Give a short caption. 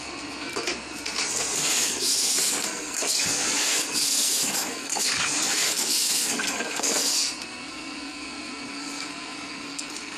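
Heidelberg Tiegel platen press running with a steady mechanical hum.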